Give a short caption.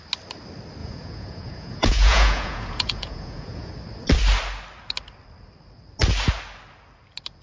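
Percussion caps popping on the empty cylinder of a Pietta 1858 Remington New Model Army cap-and-ball revolver.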